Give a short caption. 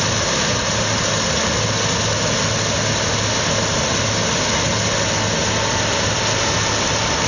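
Claas Lexion combine harvesters running under load while cutting and threshing rapeseed. Their engines and threshing machinery make a steady, loud drone with a low hum underneath.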